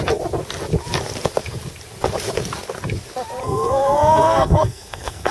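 A pot-bellied pig moving through dry straw, with rustling and scattered clicks. About three seconds in, a farm animal gives one drawn-out call lasting about a second and a half.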